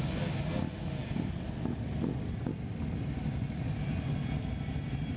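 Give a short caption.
Steady low running of motor vehicle engines, with a few faint knocks over it.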